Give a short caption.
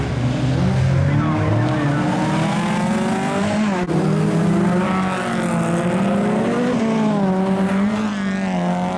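Several jokkis (folk-racing) car engines racing on a gravel track, revving up and dropping back over and over as the drivers shift and lift through the corners.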